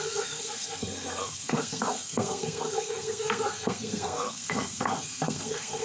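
Wooden spatula scraping and knocking around a granite-coated frying pan in quick irregular strokes while food fries in oil with a faint sizzle.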